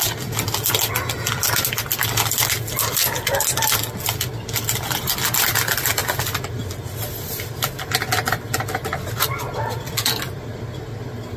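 Crinkling and tearing of a plastic instant-coffee sachet as it is handled and opened: a rapid, irregular run of small crackles that stops about ten and a half seconds in.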